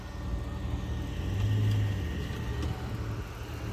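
Off-road 4x4's engine running low and steady, swelling briefly in level about one and a half seconds in.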